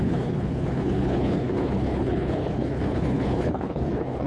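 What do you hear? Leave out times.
A boat's diesel engine running flat out at just under 2,000 rpm, a steady drone under heavy wind buffeting on the microphone and water rushing past the hull.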